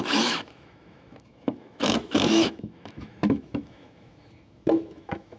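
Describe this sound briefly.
Cordless drill backing screws out of lumber.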